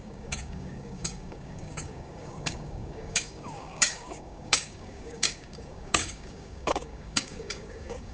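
Metal hoe blade chopping into soil in steady, repeated strokes, about one and a half sharp strikes a second.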